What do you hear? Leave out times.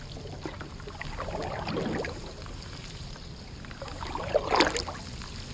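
Canoe paddle strokes in the water, faint.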